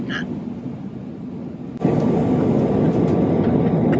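Steady rushing drone of an airliner cabin in flight, the jet's engine and air noise, jumping louder about two seconds in.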